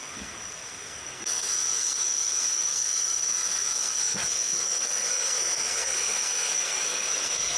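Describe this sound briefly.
Steam hissing steadily from the standing Royal Scot, an LMS 4-6-0 express steam locomotive, with a high whistling tone through the hiss.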